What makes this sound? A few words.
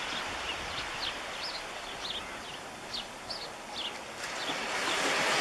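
waves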